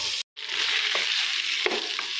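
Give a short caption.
Sago pearls and boiled potato pieces sizzling as they fry in a steel kadai while a slotted spatula stirs them.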